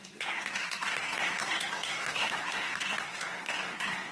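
Applause from a room of listeners, breaking out suddenly about half a second in as a dense clatter of claps. A steady electrical hum runs underneath.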